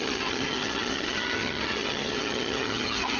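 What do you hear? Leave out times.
Pressure washer running steadily, its motor humming under the hiss of the water jet spraying onto paving stones. The sound starts and stops abruptly.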